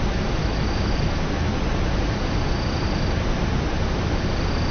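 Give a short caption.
Steady, even hiss of a relaxation noise track, loud and unchanging.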